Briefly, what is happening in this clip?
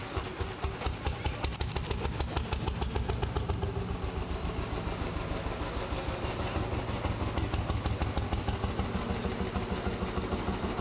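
Vintage tractor engine running with a rapid, steady chugging beat as it drives past, with crowd chatter.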